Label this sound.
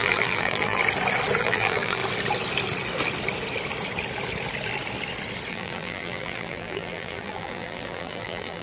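stream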